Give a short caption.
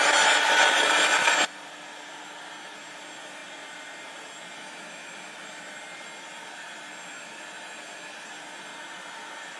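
Handheld heat gun blowing steadily, heating wet paint on a tray.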